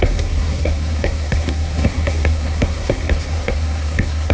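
Stylus tip tapping and clicking on a tablet screen while handwriting, a few irregular light clicks a second, over a faint steady low hum.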